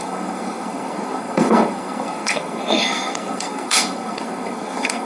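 Hard plastic parts of a Tobot toy robot being handled and fitted together: a handful of separate sharp clicks and knocks, the loudest about four seconds in.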